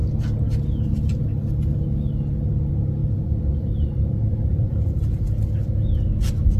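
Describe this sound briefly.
A steady low hum from a machine.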